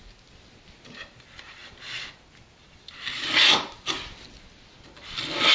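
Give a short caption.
Hand plane taking shavings off a plywood strip to thin it.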